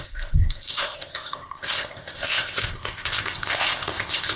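Foil wrapper of a trading card pack crinkling and tearing as it is opened by hand, a run of sharp, irregular crackles.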